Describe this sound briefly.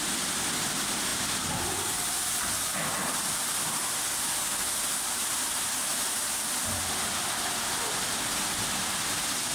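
Rohé California C45 E2 rollover car wash running over a car: its big rotating brush and water jets make a steady hissing wash of spray and bristles.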